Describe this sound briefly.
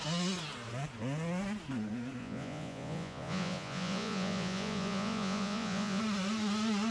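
Youth dirt bike engines revving up and down as riders pass close by, several bikes in turn, the pitch rising and falling with the throttle.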